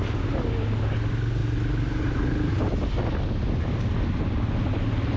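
Motorcycle engine running at a steady speed while being ridden, a continuous low hum with road and wind noise.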